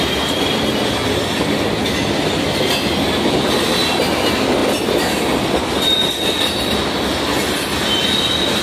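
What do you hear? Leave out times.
A CSX freight train's cars rolling steadily past on the rails, with short high wheel squeals now and then.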